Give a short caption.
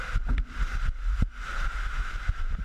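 Water rushing through an enclosed tube water slide as a rider slides down it, a steady rushing with many low bumps and knocks of the body against the tube.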